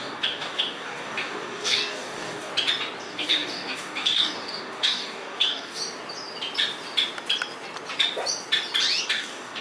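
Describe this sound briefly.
White-eyes bathing among the leaves of a potted plant: quick, irregular wing flutters and rustling of leaves, mixed with short high chirps.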